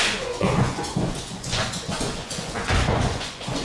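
Movement noises as a man gets up from a leather office chair and steps away: a handful of irregular knocks, shuffles and footfalls, the strongest just after the start and again near the end.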